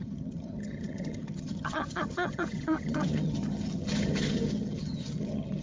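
A quick run of six short pitched vocal calls about one and a half seconds in, over a faint outdoor background with a few faint bird chirps.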